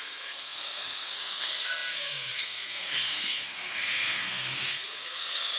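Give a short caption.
An angle grinder cutting the steel of a concrete mixer pan, which is having its worn-through side plates cut out for replacement. It runs loud and continuous.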